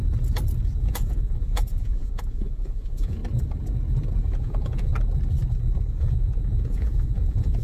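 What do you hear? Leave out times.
Car driven slowly, heard from inside the cabin: a steady low rumble.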